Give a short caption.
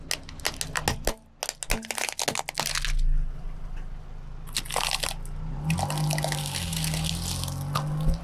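Car tyre rolling over and crushing brittle things, painted walnut shells and a plastic toy car, in several separate bouts of sharp cracking and crunching. A low steady hum runs underneath.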